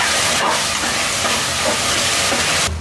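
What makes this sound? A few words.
frying food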